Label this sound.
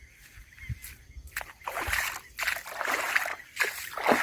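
water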